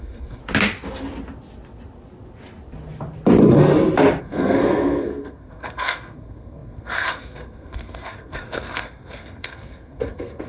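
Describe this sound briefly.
Handling noises at a bamboo desktop: scattered knocks, taps and rubs as notebooks and folders are slid into a magazine file holder and set down.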